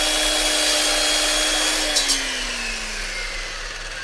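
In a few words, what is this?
concrete saw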